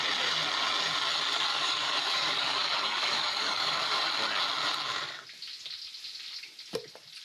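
Cosmos electric countertop blender running, grinding fried peanuts and water into a paste with a steady motor hum. It stops about five seconds in, followed by a sharp click.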